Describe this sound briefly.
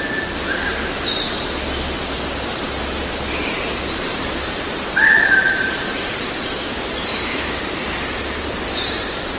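Birds calling over a steady background hiss.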